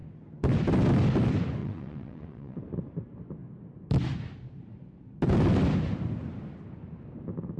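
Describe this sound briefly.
Fireworks display.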